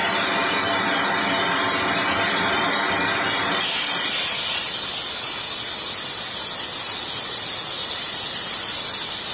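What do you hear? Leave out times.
Steam and hot water blasting steadily from the blowdown valve at the base of a steam generator, flushing out the boiler.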